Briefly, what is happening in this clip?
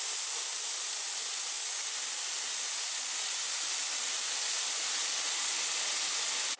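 SPA FireSense+ sprint-car fire suppression system, triggered automatically, discharging 4Fire Universal agent through its nozzle onto a burning methanol pan fire and putting it out.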